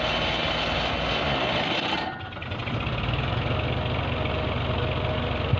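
Tractor engine running while it drives a tubewell pump through its driveshaft. About two seconds in, the sound drops abruptly and settles to a steady, lower running note. A single sharp knock comes near the end.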